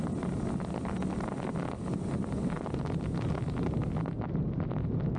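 Wind buffeting the microphone on a Harley-Davidson Street Glide Special cruising at road speed, over the steady low drone of its V-twin engine.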